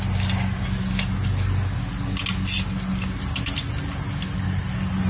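Insects trilling steadily in one high, even tone over a low steady hum, with a few faint clicks in the middle.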